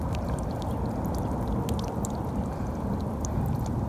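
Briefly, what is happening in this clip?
A thin jet of rainwater spurting from a garden distribution pipe and splashing steadily onto wet soil at the base of a tomato plant, with a low hum that comes and goes underneath.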